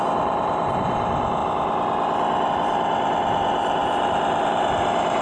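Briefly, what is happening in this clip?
Whine of radio-controlled model trucks' electric motors and gear drives under way. The pitch holds steady.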